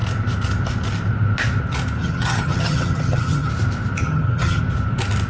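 Scissors snipping through construction paper in short, irregular cuts, with the paper rustling, over a steady low hum.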